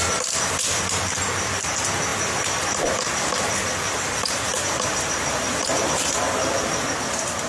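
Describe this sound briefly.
Pileated woodpecker excavating a nest cavity in a tree trunk.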